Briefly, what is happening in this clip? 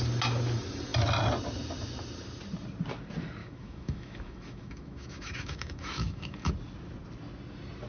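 Tap water running into a stainless-steel sink as a gutted mackerel is rinsed.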